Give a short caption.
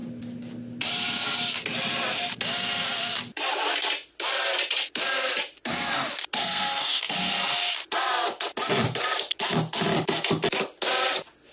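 A small power tool's motor whirring in many short spurts, chopped off abruptly again and again.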